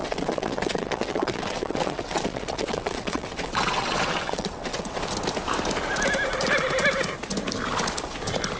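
Feral Namib desert horses: hoofbeats clattering throughout, with whinnies about three and a half seconds in and again around six seconds in.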